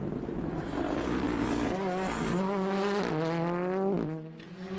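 Ford Fiesta Rally2 car's turbocharged four-cylinder engine at full throttle as the car passes at speed, pitch climbing through the revs with an upshift a little after three seconds in, then the engine note drops away after about four seconds.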